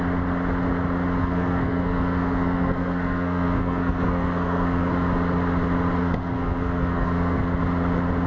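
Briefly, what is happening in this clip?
Fiat Abarth 595's turbocharged 1.4-litre four-cylinder exhaust droning steadily at motorway cruise, with wind noise on the microphone.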